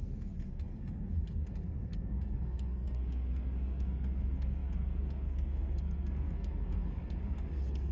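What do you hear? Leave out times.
Steady low rumble of a car driving at motorway speed, heard from inside the cabin: road, engine and wind noise.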